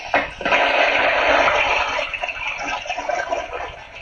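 Heavy rain on a film soundtrack, a steady rushing hiss heard through a television speaker. It starts about half a second in.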